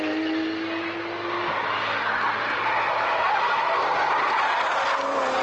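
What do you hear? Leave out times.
American muscle and sports cars lapping a racetrack one after another, their engines pulling hard, rising in pitch through each gear and dropping back at the upshifts. There are several separate passes.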